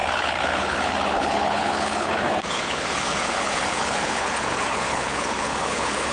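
Road traffic noise with heavy cement mixer trucks' diesel engines running as they pass. The sound changes abruptly a little under two and a half seconds in.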